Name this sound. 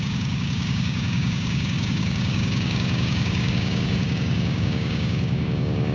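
airplane engine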